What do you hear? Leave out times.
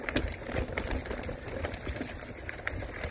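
Mountain bike rolling over dirt and slickrock: knobby tyres crunching on the ground, with irregular clicks and rattles from the bike jolting over the bumps above a steady low rumble.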